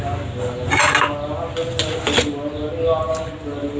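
A metal spoon clinking against a stainless-steel pot of coconut milk as it is scooped out: a quick cluster of clinks about a second in, then two lighter ones around two seconds.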